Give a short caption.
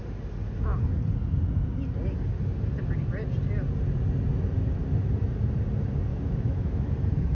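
Road and tyre noise heard from inside a moving car's cabin, a steady low rumble.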